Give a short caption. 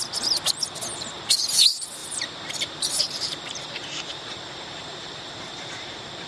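Macaque calls.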